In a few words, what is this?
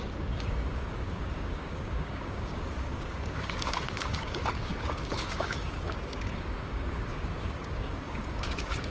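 fish splashing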